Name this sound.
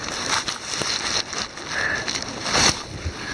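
creek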